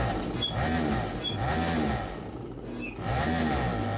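Sewing machine running in three short bursts, its motor speeding up and slowing down each time, with a few sharp clicks between the bursts.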